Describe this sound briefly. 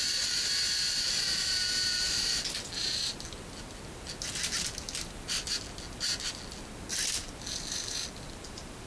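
LEGO Mindstorms NXT Rubik's-cube-solving robot at work.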